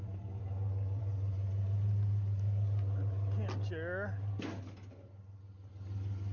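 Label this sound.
car engine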